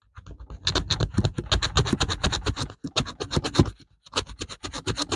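Small metal file rasping in quick back-and-forth strokes across the edge of a counterfeit silver coin, about nine strokes a second, filing into the surface to expose the base metal. It starts about half a second in and breaks off briefly twice.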